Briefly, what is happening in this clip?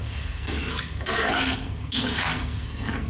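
A metal spatula stirring a thin vegetable curry of chayote and long beans in a wok.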